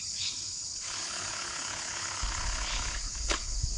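Steady high-pitched drone of insects in the open air. From about two and a half seconds in, a low rumble with uneven bumps joins it.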